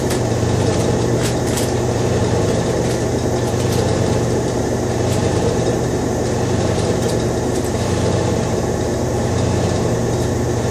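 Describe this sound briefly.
A steady low mechanical hum with a slow, even pulse, under light crinkling and clicking of parchment paper as its edge is folded and pressed shut by hand.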